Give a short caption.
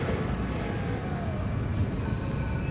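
Opening sound of a film's soundtrack.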